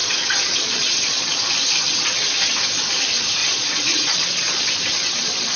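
Pieces of marinated fish frying in hot oil in a kadhai: a steady sizzle.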